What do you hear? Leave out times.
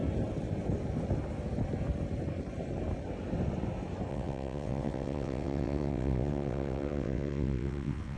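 Honda Click scooter's engine running under way, a steady drone over dense road noise.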